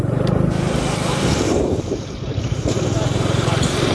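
Motorcycle engine running close by, with a steady rapid throb.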